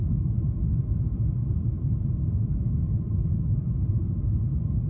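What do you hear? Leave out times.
Steady low rumble inside the cabin of a Boeing 737-800 descending on approach with its flaps extended: CFM56-7B engine noise and rushing airflow, heard from a window seat.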